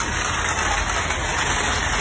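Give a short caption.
Small toy RC stunt car's electric motors whirring and its wheels rattling on concrete. The car runs in spurts with a few short pauses, and there are scattered light clicks.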